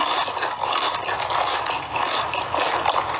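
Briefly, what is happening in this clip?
Close-miked crunching and chewing of crispy fried chicken coated in sticky chili sauce, with dense crackly bites and wet mouth sounds throughout.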